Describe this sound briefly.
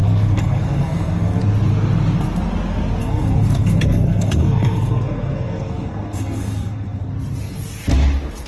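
A steady low mechanical hum.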